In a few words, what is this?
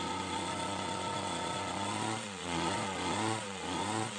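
brush cutter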